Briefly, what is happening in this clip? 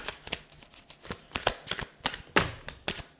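A deck of tarot cards being shuffled by hand: a quick, irregular run of card clicks and slaps.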